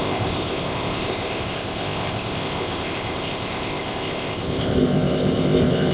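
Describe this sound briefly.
Cabin noise of a Cessna 208B Grand Caravan taxiing: its single Pratt & Whitney PT6A turboprop runs at a steady whine with propeller drone.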